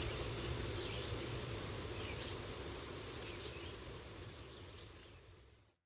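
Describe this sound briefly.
Say's cicada (Okanagana rimosa) singing its mating call.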